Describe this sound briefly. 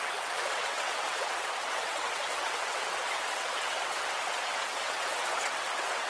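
Small forest brook's water rushing, a steady, even sound with no change in level.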